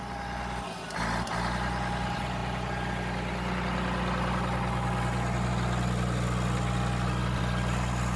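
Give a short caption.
Yellow skid-mounted industrial diesel engine starting up.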